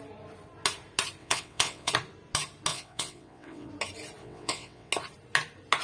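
A metal spoon clicking and scraping against a bowl while stirring a chopped offal, herb and spice filling. The quick, irregular taps start about half a second in and run at roughly three a second.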